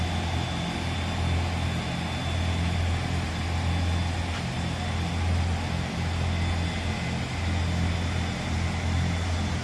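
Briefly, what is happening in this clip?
Steady low mechanical hum of greenhouse machinery, fans and motors running, with a faint high whine over it.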